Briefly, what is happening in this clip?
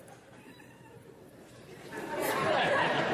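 Audience murmuring and chattering in reaction.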